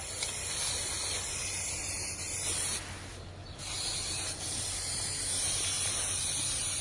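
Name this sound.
spray paint can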